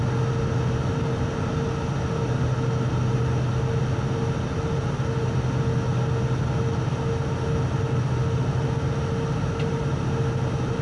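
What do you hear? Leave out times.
Steady drone of a turboprop airliner's engine and propeller heard from inside the cabin: a constant low hum with a steady higher tone over a rushing hiss of airflow.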